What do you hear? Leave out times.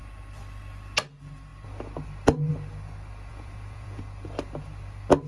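Hand pop-rivet tool setting blind rivets.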